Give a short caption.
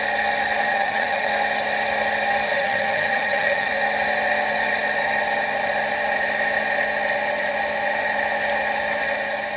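Irrigation water pump's motor running steadily with a constant whine, driving water through a hose onto a rice seedling bed.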